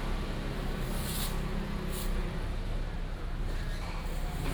花蓮市果菜市場, 吉安鄉 Hualien County - Vegetable and fruit wholesale market
Vegetable and fruit wholesale market, traffic sounds
Binaural recordings
Ji’an Township, Hualien County, Taiwan